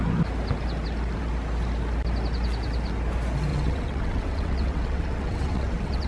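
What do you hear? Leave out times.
Open-field ambience.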